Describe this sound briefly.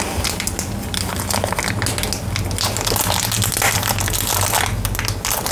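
Small plastic toy packet being crinkled and torn open by hand.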